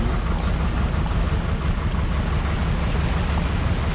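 Tour boat under way on the water: a steady low rumble with the wash of water and wind buffeting the microphone.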